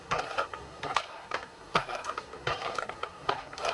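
Scotch Advanced Tape Glider, a hand-held adhesive tape gun, drawn in repeated short strokes across glitter cardstock: an irregular run of clicks and short rasps, several a second, as it lays down strips of adhesive.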